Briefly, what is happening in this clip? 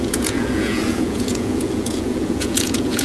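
Small plastic packets of diamond painting drills crinkling irregularly as they are handled, over a steady low hum.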